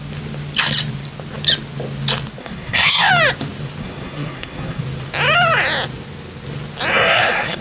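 A newborn kitten, a few days old, mewing three times, each a short high cry that rises and falls in pitch, after a few faint clicks.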